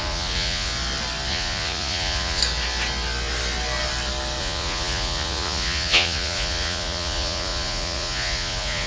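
Corded electric dog-grooming clippers running steadily as they are worked over a dog's head and face, a constant buzzing drone.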